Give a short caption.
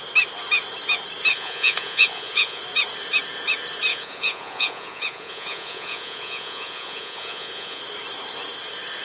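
Marsh birds calling.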